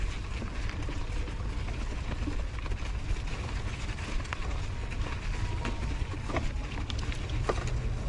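Mountain bike being ridden over a rough dirt trail: wind buffeting the microphone and tyre noise, with a few sharp clicks and rattles from the bike around the middle and later part.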